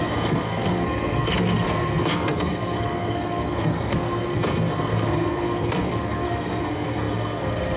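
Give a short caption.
TCM hydraulic metal-chip briquetting press running, with the steady hum of its hydraulic pump unit.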